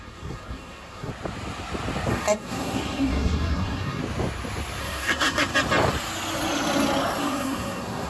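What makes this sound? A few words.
air horn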